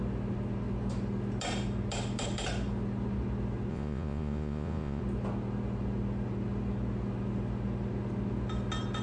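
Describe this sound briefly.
A spatula knocking against a glass measuring cup.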